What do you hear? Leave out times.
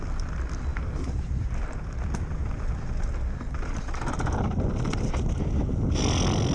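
Wind buffeting the microphone of a camera on a mountain bike descending a dirt trail, mixed with tyres rolling over dirt and gravel and scattered short rattles and clicks from the bike.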